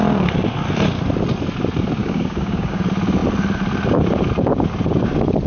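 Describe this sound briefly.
Honda supermoto motorcycle engine running at low revs as the bike rolls slowly across the paddock, with a steady low engine note.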